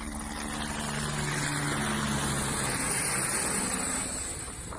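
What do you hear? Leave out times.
Helicopter flying low overhead.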